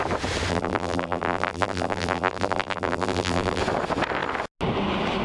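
Strong storm wind buffeting the microphone, with the rush of heavy seas beneath it. The sound cuts out for an instant about three-quarters of the way through, then carries on.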